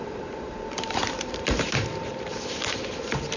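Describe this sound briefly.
Paper pages of a picture book being handled and turned.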